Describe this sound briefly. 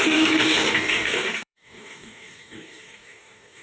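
Sliced onions and whole spices dropped into hot oil and ghee in a steel pot, sizzling loudly as they hit the oil: the tempering (baghaar) step.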